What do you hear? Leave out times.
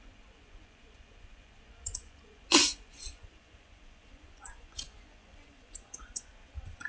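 Computer mouse buttons clicking: scattered single sharp clicks.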